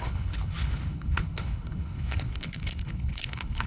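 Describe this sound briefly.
Hen's eggs cracked and their shells pulled apart by hand over a plastic bowl: scattered small crackles and clicks of eggshell and dry leaves, over a low steady rumble.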